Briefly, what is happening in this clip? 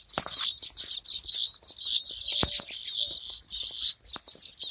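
A colony of baya weavers chirping and chattering continuously, many birds at once, in high, rapid, overlapping calls.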